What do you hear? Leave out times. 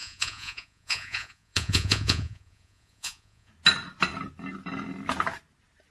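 Metal spoon scraping and tapping against a bowl and the rim of a mixing jar in quick runs of clicks.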